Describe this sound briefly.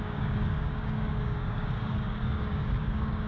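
New Holland FR9060 forage harvester chopping maize, its engine running steadily under load with a constant whine, while tractors pulling silage trailers run alongside.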